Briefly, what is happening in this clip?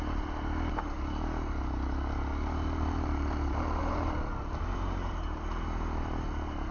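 Hero Xpulse 200 4V single-cylinder engine running under way over a rough dirt track, with the rattle and scrape of the bike over bumpy ground.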